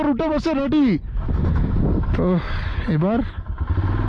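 Men's voices talking, loudest in the first second and again in two short bursts later, over a steady low rumble.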